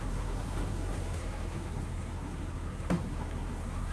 start engine
Starting engine of a
Mitsubishi Montero, model 97
start, engine, car